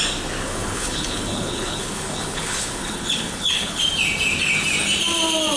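Birds chirping: a few short falling chirps, then a longer high note that begins about four seconds in.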